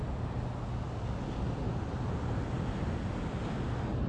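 Steady wind rushing over the microphone, with beach surf running underneath.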